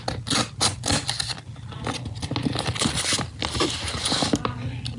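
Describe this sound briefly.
Scissors snipping through paper in a rapid run of cuts.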